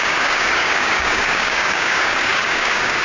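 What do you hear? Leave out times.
Audience applauding.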